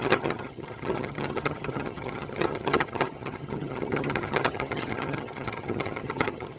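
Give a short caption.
Noise of a bike ride: a steady rush thick with rapid small clicks and rattles.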